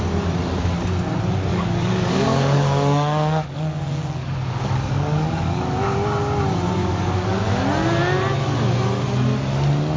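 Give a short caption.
A competition car's engine being driven hard on an autotest course, revving up in rising sweeps and dropping off again several times as it accelerates, brakes and turns.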